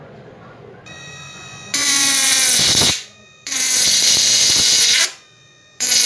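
High-voltage arc between the output wires of a homemade 12 V to 1200 V electric fishing inverter: three loud buzzing arcs, each about a second and a half long, as the wires are brought together and pulled apart, with a fainter buzz leading into the first.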